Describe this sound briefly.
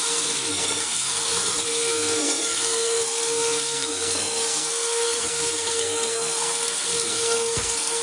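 Upright vacuum cleaner running steadily over carpet with a constant whine, picking up debris with a few sharp crunches now and then.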